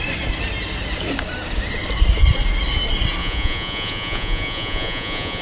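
Eerie, drawn-out high-pitched tones of unknown origin, several layered at once and wavering slowly in pitch, over a faint low rumble of wind on the microphone.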